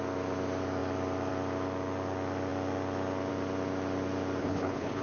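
Paramotor engine and propeller running at a steady throttle in flight: an even, unbroken drone.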